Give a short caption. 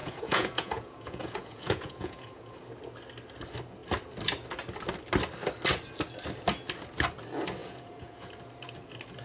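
Irregular clicks, knocks and rattles of the plastic cabinet and chassis parts of a Candle JCTV0500 5-inch colour TV being handled and pried apart by hand as its power-supply transformer board is loosened.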